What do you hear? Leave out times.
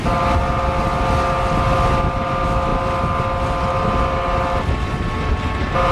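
Wind on the microphone and the rumble of a boat's engine.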